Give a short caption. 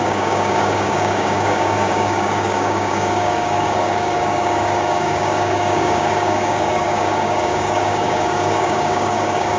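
Metal lathe running steadily, its motor and spindle gearing giving a constant hum with a steady whine.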